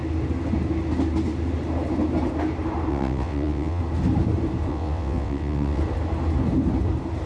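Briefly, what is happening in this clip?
Diesel locomotive running at speed, heard from inside the cab: a steady engine drone with wheels rumbling and clacking over the rails.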